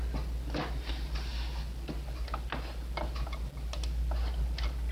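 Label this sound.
clicking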